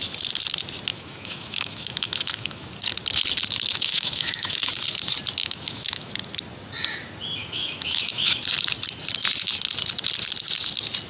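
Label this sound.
candy wrapper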